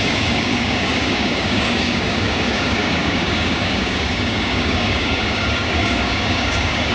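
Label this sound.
train horn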